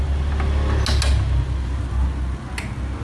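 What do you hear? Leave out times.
Sharp switch clicks on a vintage Pioneer cassette deck as it is being switched on for testing.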